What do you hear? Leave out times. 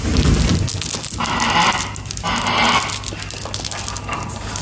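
Sulphur-crested cockatoo chewing and tearing at a fabric toy with its beak.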